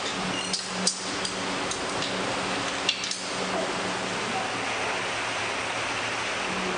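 A handful of sharp metallic clinks from tools and steel parts as a motorcycle's rear wheel assembly is fitted, the loudest about a second and a half and three seconds in, over a steady workshop hum.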